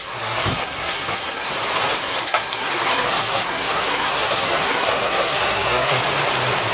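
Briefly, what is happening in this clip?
Loud, steady roar of torrential rain and storm wind in a severe thunderstorm that is throwing up a tornado.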